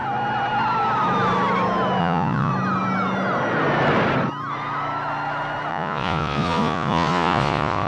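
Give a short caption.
Many police car sirens wailing at once, their rising and falling tones overlapping, over the running engines of the cars.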